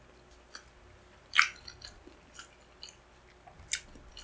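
A person chewing a mouthful of balut (fertilized duck egg) heaped with chopped chili: wet mouth smacks and clicks, scattered and soft, the loudest about a second in.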